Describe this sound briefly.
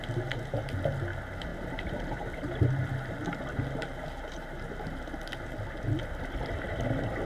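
Underwater ambience picked up through a camera housing on a coral reef: a steady muffled wash with a low rumble that swells and fades, and many faint scattered clicks.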